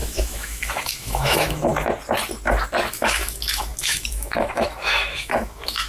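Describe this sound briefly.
Close-miked eating sounds: chewing and lip smacking on rice and hilsa fish curry, with wet squishing as fingers mix rice on the plate.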